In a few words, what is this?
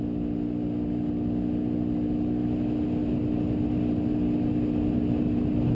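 motorcycle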